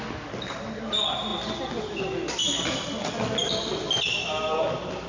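Sneakers squeaking in short chirps on a wooden gym floor during a badminton rally, with several sharp hits of rackets on the shuttlecock.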